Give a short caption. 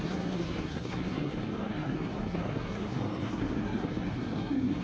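BMW S1000RR's 999 cc inline-four engine note falling steadily in pitch as the bike slows from about 290 to under 160 km/h, under a heavy rush of wind.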